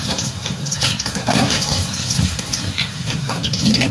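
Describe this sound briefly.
Pakoras deep-frying in a kadhai of hot oil with a steady sizzle. A wire-mesh strainer clinks and scrapes against the pan as the pakoras are scooped out and shaken to drain.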